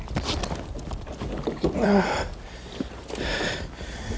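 Water splashing and sloshing at the side of a boat as a large lake trout is handled in the water for release, two louder splashes about one and a half and three seconds in, over a low steady rumble.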